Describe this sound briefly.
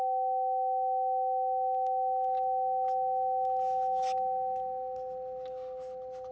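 Two tuned metal tubes of a Pythagorean tone generator, struck together a moment earlier, ringing on as a perfect fifth.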